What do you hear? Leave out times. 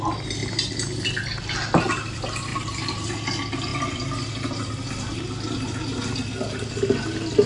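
Norwegian Forest Cat lapping water from a shallow saucer: a long run of small, quick wet clicks from its tongue. Under it there is a steady low hum, and a tap runs in the background with a tone that rises slowly.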